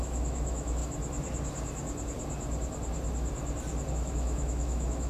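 Steady background noise: a constant low hum with a thin, high, pulsing trill running over it.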